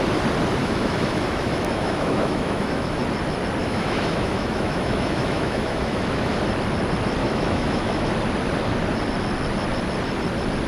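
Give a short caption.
Steady rushing noise of ocean surf breaking on a beach.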